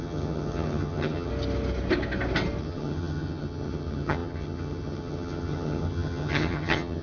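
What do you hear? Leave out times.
Kobelco excavator's diesel engine running steadily, heard from inside the cab.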